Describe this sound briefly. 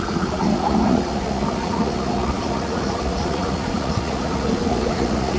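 EF64 electric locomotive pulling a train away from a standstill, a steady mechanical hum of several held tones growing gradually louder as it draws past.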